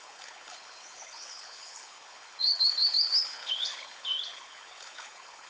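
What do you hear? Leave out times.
Male blue-and-white flycatcher singing.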